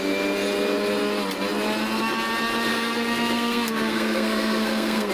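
Electric kitchen mixer grinder running with a thick milk-and-ice-cream smoothie in its steel jar: the motor spins up at the start, its pitch shifts twice, and it winds down near the end. The thick mix formed an air pocket around the blade ("vacuum cutting"), so the blade partly spun free.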